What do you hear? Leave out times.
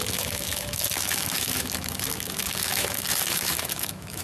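Dressed shredded-chicken salad with onion and herbs being piled onto a ceramic plate.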